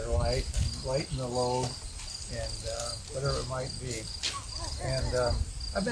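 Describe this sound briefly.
Crickets chirping in a steady, high pulsing trill, with faint speech underneath.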